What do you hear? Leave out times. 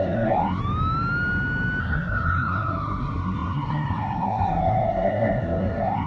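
A siren wailing.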